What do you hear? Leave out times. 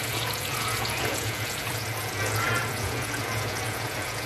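Mutton nihari gravy boiling in an open pressure cooker pot: a steady bubbling over a low, steady hum.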